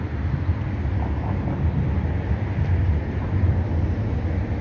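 Steady low rumble of wind on the microphone, with a fainter hiss above it.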